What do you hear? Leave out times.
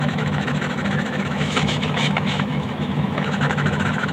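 Colored pencil scratching across paper in repeated strokes as a page is colored in, with a few light ticks of the pencil tip. A steady low hum runs underneath.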